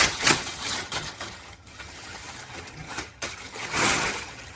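Black plastic trash bag rustling and crinkling as it is pulled off a framed picture, in uneven bursts, loudest at the start and again about four seconds in.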